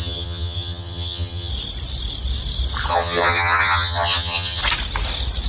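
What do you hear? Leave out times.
Crickets chirring steadily in one continuous high drone.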